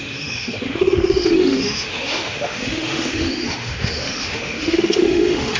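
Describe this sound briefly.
A flock of domestic pigeons cooing, their low coos overlapping and repeating over and over.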